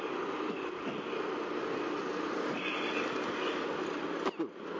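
Motorcycle engine running at a steady cruising pace, with wind and road noise on a bike-mounted camera. About four and a half seconds in there is a sharp click and a brief drop in the sound.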